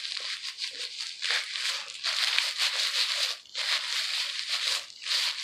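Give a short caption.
Plastic-gloved hands rubbing and squishing hair dye through dye-coated hair close to the microphone: a crinkling, rubbing noise that stops and starts many times.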